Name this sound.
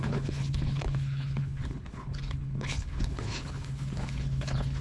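footsteps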